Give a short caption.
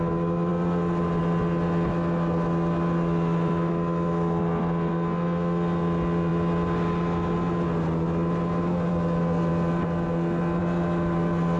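Outboard motor driving an inflatable PVC boat upriver, running loud and steady at high revs.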